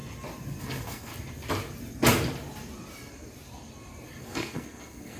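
PSD loudspeaker cabinets knocking together as they are shifted into place on a stack: a few short knocks, the loudest about two seconds in.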